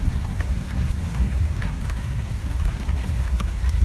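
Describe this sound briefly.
Light rain pattering with scattered drips.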